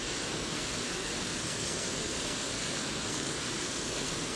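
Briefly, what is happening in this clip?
Seti River whitewater rushing through a narrow rock gorge just below: a loud, steady rushing noise with no letup.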